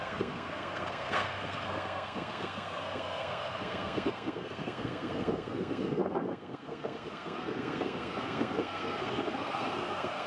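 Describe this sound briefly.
John Deere tractor's diesel engine running steadily under load while its mounted snowblower spins and throws snow.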